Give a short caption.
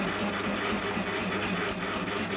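Metal lathe taking a facing cut across a 4140 chromoly steel blank with a sharp carbide insert: the machine runs steadily under the cutting noise, with a fast regular pulsing throughout.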